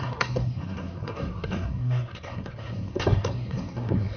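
Scattered light clicks and taps of the chainsaw's plastic air filter cover being fitted back on and handled.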